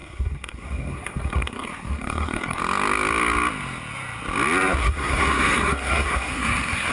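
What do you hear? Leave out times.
A 450cc four-stroke motocross bike's single-cylinder engine at race throttle, heard from onboard: it revs up hard several times and backs off in between, with heavy wind buffeting on the microphone.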